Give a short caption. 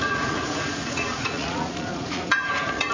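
Egg mixture sizzling on a hot flat griddle while a metal spatula scrapes and stirs across the metal surface.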